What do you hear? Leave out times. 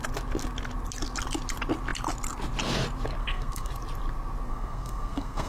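Close-miked eating of whole shrimp in a chili marinade: wet biting, sucking and chewing, with crunching of the shells, coming in irregular clusters of clicks and smacks.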